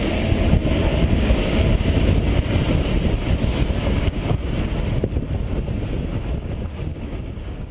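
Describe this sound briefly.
A vehicle's engine running.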